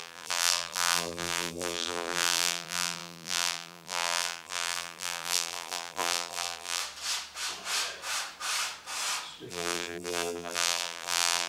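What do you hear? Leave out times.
A foam block rubbed back and forth over transfer paper on a vinyl paint mask, burnishing the mask down onto the surface.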